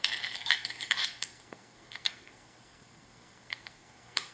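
Small plastic toy pieces clicking and clattering as they are handled and fitted together by hand. There is a busy run of clicks in the first second and a half, then a few single clicks.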